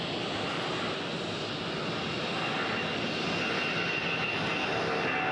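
Boeing 757-200's twin jet engines at takeoff thrust during the takeoff roll: a steady loud rush with a high whine that grows stronger and slightly louder as the jet accelerates.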